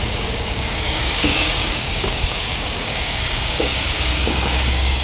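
Lamb chops sizzling on hot grill grates: a steady frying hiss, with a few faint taps.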